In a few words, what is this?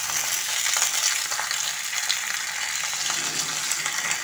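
sizzling food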